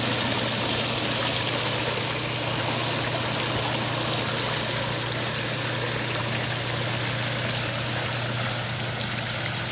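Water pouring in a sheet over the edge of a steel trough water feature and splashing into the basin below: a steady rushing splash that grows slightly quieter toward the end.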